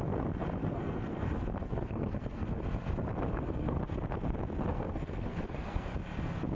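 Wind rushing over the microphone of a motorbike in motion, with the bike's engine running steadily underneath.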